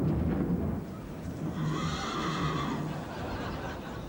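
A horse whinnying, one long neigh about two seconds in, over a steady low rumble.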